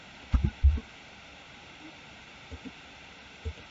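Steady faint hiss of a desk microphone, with a quick cluster of short, low thumps about half a second to a second in and a few fainter taps near the end.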